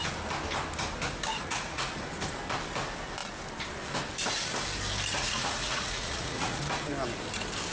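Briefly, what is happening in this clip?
Steel spatula clicking and scraping against a hot flat-top griddle as an egg-and-cheese pancake is rolled up, with food sizzling on the griddle.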